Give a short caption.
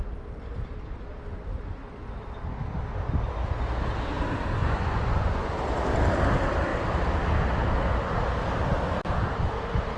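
Wind buffeting the microphone of a GoPro on a moving bicycle, a heavy fluttering rumble, with rolling tyre noise on asphalt.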